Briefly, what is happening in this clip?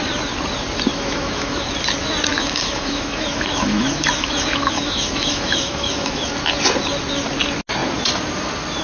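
Close-up eating sounds: roasted chicken being torn apart by hand and chewed, with irregular sharp clicks, smacks and crackles at varying loudness. A steady faint high hiss runs underneath.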